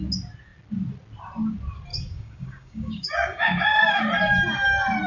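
A rooster crowing once, a long call starting about halfway through, its pitch held and then dropping at the end.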